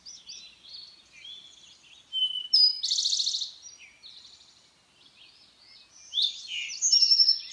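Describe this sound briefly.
Morning chorus of several songbirds, their songs and chirps overlapping.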